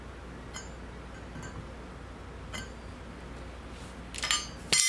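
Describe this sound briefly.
Metal clinks and clicks of a steel wrench working a threaded part into a cast-iron Gresen hydraulic control valve body as it is tightened.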